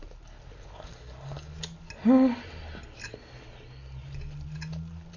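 Eating at a plate: a few light clicks of a metal fork on a china plate, with one short vocal sound from the eater about two seconds in.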